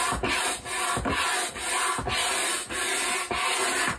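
Hand-operated stand air pump inflating an inflatable swim ring: a rhythmic rushing whoosh, one pump stroke after another, about two strokes a second.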